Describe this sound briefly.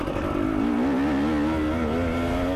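KTM 300 two-stroke enduro motorcycle being ridden.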